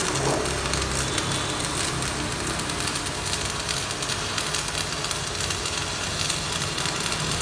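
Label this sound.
welding arc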